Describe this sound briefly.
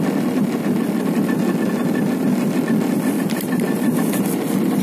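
Boat engine idling steadily, with a few faint clicks and knocks now and then.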